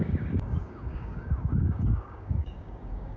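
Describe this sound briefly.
A distant siren warbling, its pitch sweeping quickly up and down over and over, starting with a falling glide. Dull low thumps come and go beneath it.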